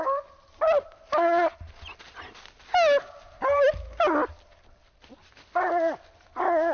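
Walker coonhound barking treed at the base of a tree: about eight loud, short, pitched barks, spaced unevenly. This is the chop of a hound that has a raccoon up the tree.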